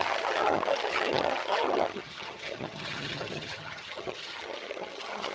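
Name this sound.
water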